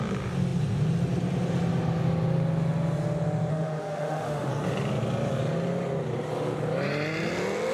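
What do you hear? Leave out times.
Engines of several off-road race trucks (ProLite and Thunder Truck classes) racing, revving up and down with the pitch rising and falling again and again as they accelerate and shift.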